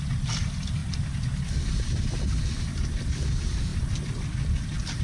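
Low, uneven rumble aboard a fishing boat at sea, with a few faint clicks.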